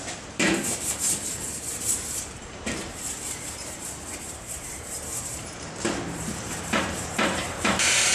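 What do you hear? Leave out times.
Hand rubbing on a painted steel panel with a few light knocks.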